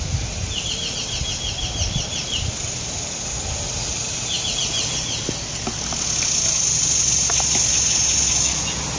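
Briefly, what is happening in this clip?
Outdoor ambience: short, rapid chirping trills come and go several times.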